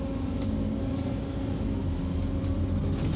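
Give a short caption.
A moving double-decker bus heard from inside on its upper deck: a steady low drone of engine and road noise, with a constant engine hum running through it.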